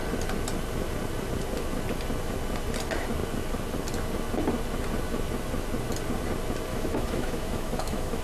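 A handful of faint, sharp clicks from a computer mouse and keyboard, spaced a second or so apart, over a steady low hiss.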